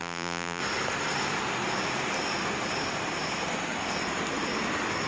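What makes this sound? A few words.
insect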